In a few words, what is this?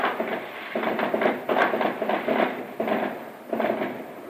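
fireworks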